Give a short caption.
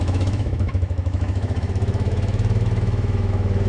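Gas golf cart's small engine starting and running as the cart drives up onto the shed floor, surging and easing with the throttle.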